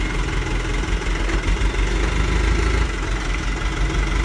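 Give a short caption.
Vehicle engine idling steadily, a low even hum with no revving.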